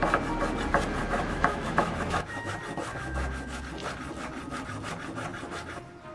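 Chef's knife rapidly slicing green onions against a bamboo cutting board: a fast run of crisp chops, several a second, easing off near the end.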